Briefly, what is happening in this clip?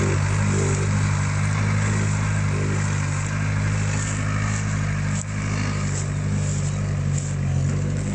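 Elpol K1 mini tractor's swapped-in 1.4 litre VW Polo diesel engine running steadily under load as it tows a trailer of firewood.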